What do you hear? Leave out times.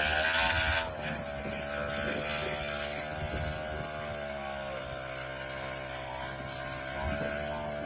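A small engine running, its pitch drifting slowly up and down.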